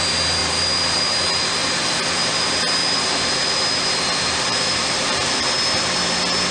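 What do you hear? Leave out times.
Rolls-Royce Viper 535 turbojet of a BAC Strikemaster running on a ground run, heard from the cockpit: a loud steady jet roar with a high compressor whine that rises steadily in pitch as the engine spools up.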